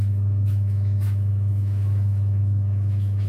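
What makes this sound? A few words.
hum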